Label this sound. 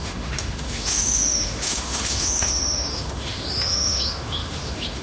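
animal call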